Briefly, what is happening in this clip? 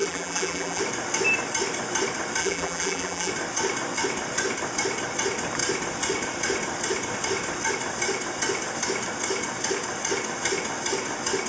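Small antique vertical bottle-frame stationary steam engine, 3-inch bore by 4-inch stroke, running steadily.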